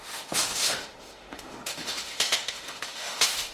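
Tape measure being pulled out and handled, its long blade moved into place: a series of short scraping, rustling bursts, the loudest about three seconds in.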